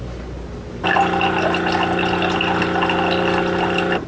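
Keurig single-serve coffee maker brewing: about a second in its pump starts with a steady hum, and hot coffee gurgles and streams into the ceramic mug.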